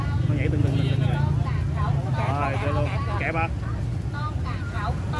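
People talking at close range over a steady low rumble.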